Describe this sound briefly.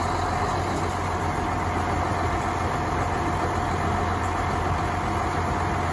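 Challenger 85C tractor's diesel engine running steadily while it drives a KINZE 450C grain wagon's chain-paddle conveyor unloading corn. A steady whine sits over the engine for about the first two-thirds, and the sound changes several times.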